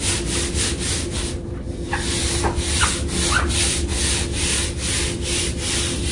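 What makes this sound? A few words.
scrub brush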